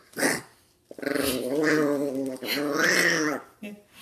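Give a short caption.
Chihuahua growling in several long bouts broken by short pauses, guarding the presents under the tree from a reaching hand.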